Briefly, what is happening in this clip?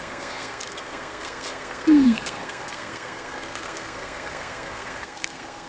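Eating with wooden chopsticks from a small metal bowl.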